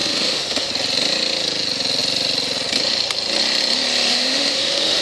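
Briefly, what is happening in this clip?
KTM XC-W dirt bike engine being ridden hard under load, its note rising and falling with the throttle and gear changes.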